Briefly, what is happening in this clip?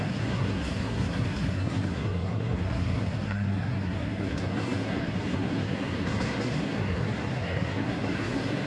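Double-stack intermodal freight cars rolling past close by: a steady rumble with wheels clattering over the rail joints.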